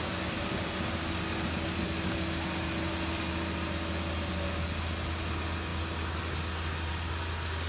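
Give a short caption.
Hitachi ZAXIS 200 crawler excavator's diesel engine running steadily at an even pitch.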